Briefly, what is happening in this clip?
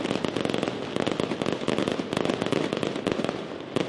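Aerial fireworks display.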